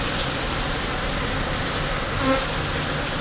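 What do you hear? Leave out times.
Many bees buzzing steadily as they forage among the open flowers of an angel's trumpet shrub.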